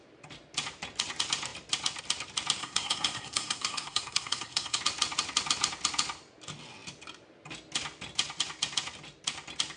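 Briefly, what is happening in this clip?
Silver-Reed SR100 manual portable typewriter being typed on: fast runs of sharp key-and-typebar clacks, broken by short pauses.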